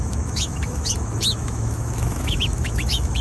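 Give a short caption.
A flock of house sparrows chirping: many short, sharp chips at an irregular pace, bunched into busier spells a few times.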